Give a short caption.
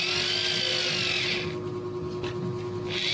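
Small electric motor of a mini turbo portable washing machine spinning its impeller.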